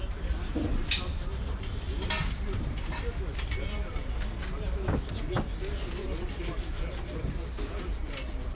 maybachufer, wochenmarkt, obststand - marktaufbau, obststand, mann putzt ananas
09.09.2008, 9:00
vor marktbeginn, obststand, mann bürstet ananas, aufbaugeräusche
before market opening, fruits stand, man brushes pineapples
Berlin, 9 September 2008, 09:00